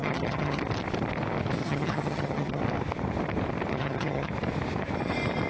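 Steady, loud factory machinery din around EVA sole molding presses: a dense rushing noise with no clear pitch and a few faint ticks.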